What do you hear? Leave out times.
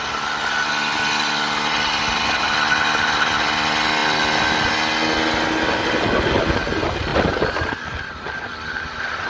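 Balkan 50 moped's 50 cc air-cooled two-stroke single running under way, heard from the saddle.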